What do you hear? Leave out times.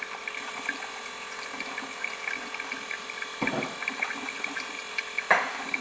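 Mr. Coffee latte maker brewing.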